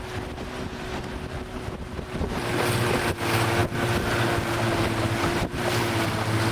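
Boat motor running steadily with an even hum, getting louder about three seconds in, with wind on the microphone.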